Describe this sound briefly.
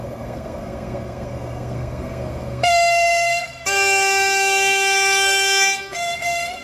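M62 diesel locomotive pulling away with its two-stroke V12 diesel working hard.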